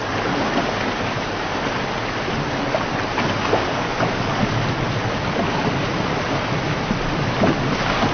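River water rushing and splashing past a wooden boat's bow on a choppy, fast-flowing river: a steady wash of noise with small splashes, which cuts off suddenly near the end.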